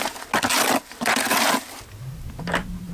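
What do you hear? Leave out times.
A hand tool scraping and scooping gritty wet sediment in a plastic bucket.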